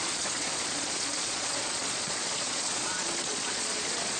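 Rain falling steadily onto a flooded street, drops pattering into the standing floodwater in an even, unbroken hiss.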